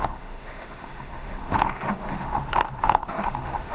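Bicycle rattling and clattering over a rough off-road forest trail, with a steady low rumble of tyres and wind on the microphone. Sharp knocks and rattles come thick from about two seconds in.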